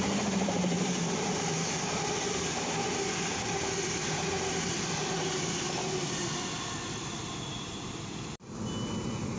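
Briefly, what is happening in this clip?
Class 43 HST diesel power car running into a station.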